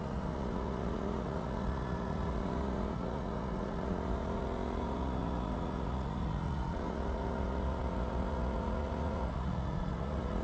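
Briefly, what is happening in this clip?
KTM RC 200 sport bike's single-cylinder engine running under way, its note rising and falling with the throttle and dipping a few times, with wind rushing over the microphone.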